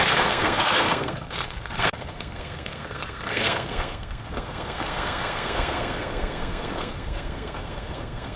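Machete chopping through palm frond stalks, a few sharp strikes in the first two seconds, then the rustle of stiff palm fronds being cut and gathered.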